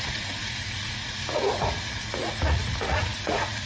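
Mushrooms, green onion and garlic sizzling in a nonstick sauté pan. From about one and a half seconds in, short irregular knocks and scrapes come in as more sliced mushrooms are pushed off a board into the pan.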